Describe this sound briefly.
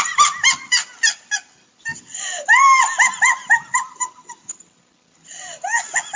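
A woman laughing hard in about six high-pitched fits, each a quick run of short hoots with breaks between them. The sound comes through a Ring security camera's microphone.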